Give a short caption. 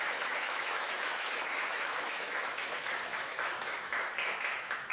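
Audience applauding.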